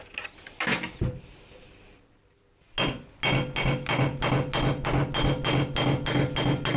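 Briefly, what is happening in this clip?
Rusty metal parts of an old potato slicer handled and scraped in its metal housing: scattered clinks, knocks and scraping.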